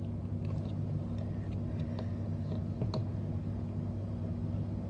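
A steady low hum, with a few faint clicks about two and three seconds in.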